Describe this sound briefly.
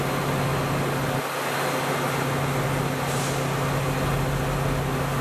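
CTA 'L' elevated train running over steel elevated track, a steady rumble under a strong low hum that drops out briefly a few times.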